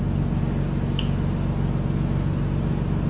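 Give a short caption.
Steady low machine hum.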